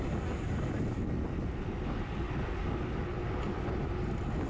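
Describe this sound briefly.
Steady wind rushing over the microphone of a camera on a moving road bike, with a low rumble of tyres rolling on asphalt. A faint high whistle comes and goes, and there are a few light clicks.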